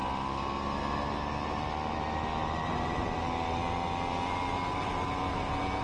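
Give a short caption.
Tomos Targa moped's 49cc two-stroke engine under way, its pitch climbing steadily as it gathers speed.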